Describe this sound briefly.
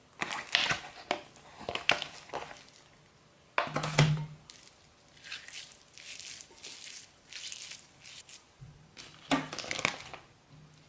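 Hands handling raw minced meat and its plastic tray: irregular crinkling and crackling of the plastic packaging and squishing of the meat as it is pressed into a patty, coming in bursts with quieter spells between.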